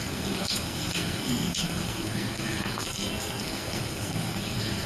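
Wet, sticky clicks of a hand mixing and squeezing rice with curry on a stainless steel plate. Three sharper clicks come in the first two seconds, then softer ones.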